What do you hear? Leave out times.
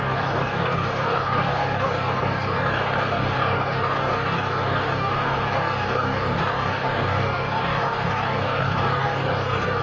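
Car engine idling steadily.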